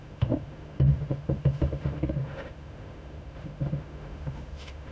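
Light knocks and clicks from handling small paper craft pieces over a craft mat, a quick cluster with the loudest knock about a second in, then a couple of faint ticks near the end.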